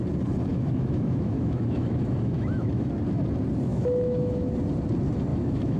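Steady low rush of cabin noise inside an Airbus A350-900 in flight, the sound of its engines and the airflow past the fuselage. A brief soft tone sounds about three and a half seconds in and fades within a second.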